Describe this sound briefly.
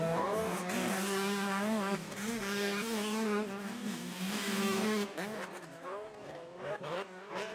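125 cc two-stroke motocross bikes revving hard, the engine pitch climbing and dropping again and again with throttle and gear changes.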